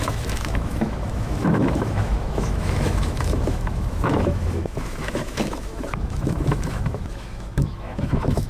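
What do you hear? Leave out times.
Knife slicing onion on a wooden cutting board.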